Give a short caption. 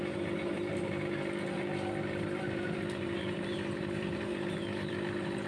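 Steady electric hum of aquarium pump motors running, even and unchanging throughout.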